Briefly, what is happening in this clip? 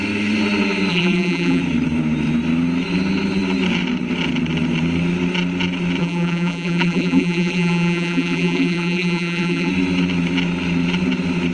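Quadcopter drone's electric motors and propellers running, heard close up from a camera mounted on the drone's frame.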